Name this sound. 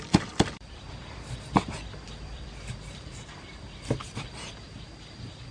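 mortar and pestle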